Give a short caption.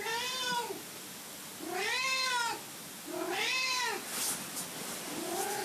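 Elderly domestic cat meowing over and over: three long meows that rise and fall in pitch.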